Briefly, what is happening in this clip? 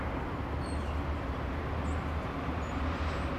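Two BNSF diesel locomotives, a GE Dash 9-44CW leading, approach and pull past hauling a double-stack intermodal train: a steady low engine rumble that grows louder as they near.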